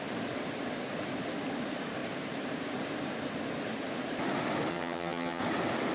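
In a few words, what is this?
stream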